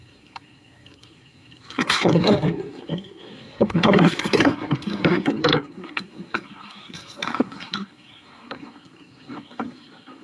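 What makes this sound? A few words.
handling noise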